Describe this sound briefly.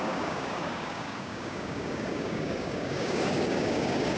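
Ocean surf.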